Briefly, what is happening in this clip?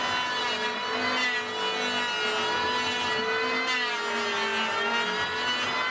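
Electric hand planer running steadily while planing the edge of a wooden door, a loud motor whine with the rasp of the cut.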